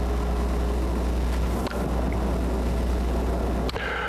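Steady low hum with an even hiss and no speech: lecture-hall room and microphone noise, with a couple of faint ticks.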